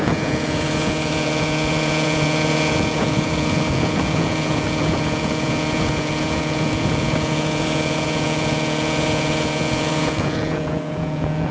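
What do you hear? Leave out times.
Vikhr-30 two-cylinder two-stroke outboard motor running under way at a steady speed, with wind and water wash.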